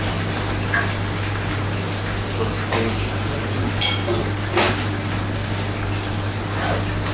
köln, palmstr. - vietnamese restaurant
small vietnamese restaurant ambience, ventilation hum